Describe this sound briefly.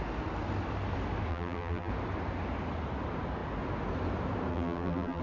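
Steady city street traffic noise from a multi-lane avenue, with the low engine hum of passing vehicles rising and falling.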